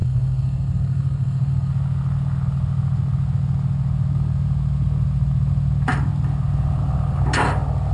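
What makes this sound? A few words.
engine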